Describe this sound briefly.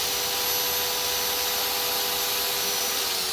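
Hitachi electric circular saw running with no load.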